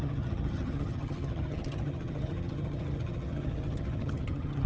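A sailboat's auxiliary engine running at a steady speed while motoring in a flat calm, a constant low drone.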